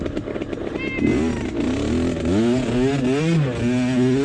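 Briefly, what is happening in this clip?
Dirt bike engine running under load on a rough trail, its pitch rising and falling with the throttle.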